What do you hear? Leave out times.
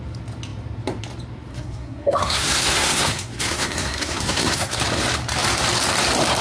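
A few faint clicks.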